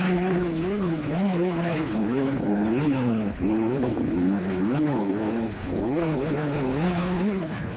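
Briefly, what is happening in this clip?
125cc motocross race bike engine revving hard.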